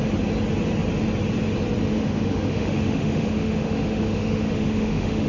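Steady machine hum with a constant hiss, unchanging throughout, the kind of drone given off by running appliances or air conditioning.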